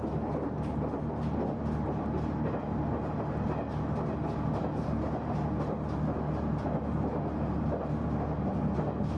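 Interior of a KiHa 100 diesel railcar under way: a steady low diesel engine drone and running noise, with the wheels clicking over rail joints now and then.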